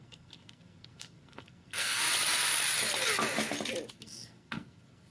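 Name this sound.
cordless drill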